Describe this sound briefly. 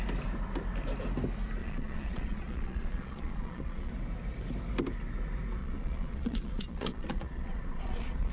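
Small boat's motor running steadily, a constant low hum, with scattered clicks and knocks from the wire-framed landing net being handled.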